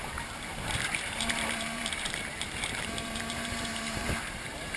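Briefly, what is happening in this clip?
Water lapping and sloshing against an inner tube drifting on a lazy river, with a few sharp knocks and splashes.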